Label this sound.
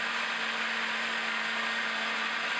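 blender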